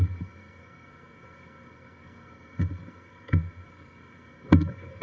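Computer keyboard keystrokes: a quick cluster of taps at the start, then four single taps spaced about a second apart in the second half.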